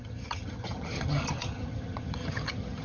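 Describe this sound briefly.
Hammer striking a grommet setting tool to set a stainless steel grommet in sail cloth.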